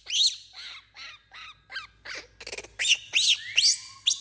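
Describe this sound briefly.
Infant macaque giving repeated high-pitched squeaks.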